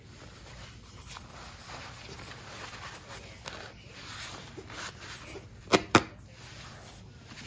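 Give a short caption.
Old upholstery staples being pried and pulled out of a wooden footstool seat with hand tools.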